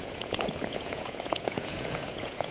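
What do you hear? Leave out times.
Rain falling steadily: a soft hiss dotted with many small, irregular drop ticks.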